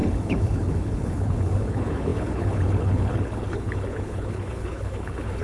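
Wetland ambience: distant birds calling over a low steady rumble, with two short high chirps in the first second and another near four seconds in.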